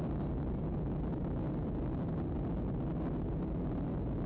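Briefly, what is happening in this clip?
Cabin noise inside a Boeing 737 in flight: jet engines and rushing air as a loud, unchanging low rumble.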